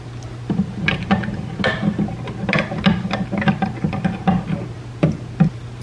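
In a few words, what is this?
spoon stirring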